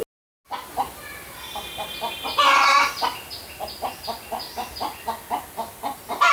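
A chicken clucking in a steady run of short clucks, about three a second, with two louder, drawn-out calls, one about two and a half seconds in and one at the end.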